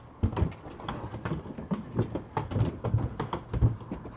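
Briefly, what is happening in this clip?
Puppies playing on a hollow plastic hippo sandpit: irregular clicks, knocks and thumps of paws and claws scrabbling on the plastic lid.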